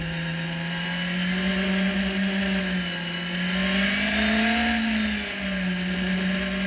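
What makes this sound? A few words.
race car engine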